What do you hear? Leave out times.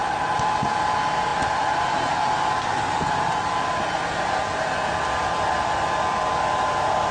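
Steady whirring hiss of an air-moving appliance running without change.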